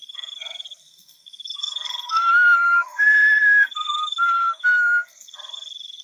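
A person whistling a short phrase of five held notes, each fairly steady in pitch and a little breathy, starting about two seconds in and stopping after about three seconds. Crickets trill steadily behind it.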